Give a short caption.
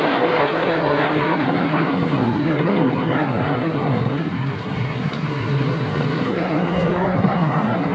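Two Sukhoi Su-27 jet fighters flying a close formation pass.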